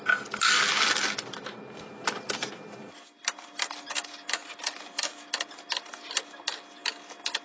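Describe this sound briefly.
Dry cereal pouring and rattling into a clear plastic canister in several loud bursts.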